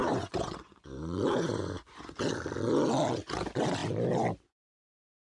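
Loud animal-like calls, five or so in a row with short breaks between them, cutting off suddenly near the end.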